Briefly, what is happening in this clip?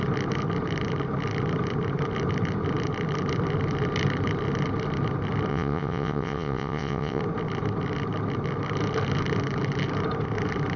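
Roland Aircraft Z602 ultralight's propeller engine running steadily at taxi power, heard from inside the cockpit.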